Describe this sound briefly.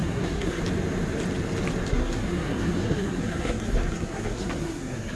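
Steady low rumble of an engine running, with faint voices in the background.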